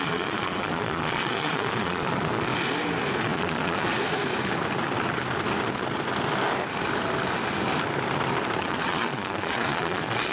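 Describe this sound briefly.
Vintage front-engine dragster engines running loudly in place, cackling at idle on nitromethane fuel.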